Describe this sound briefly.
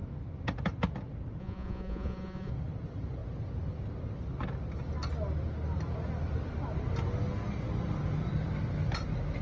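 Street background noise: a steady low traffic rumble.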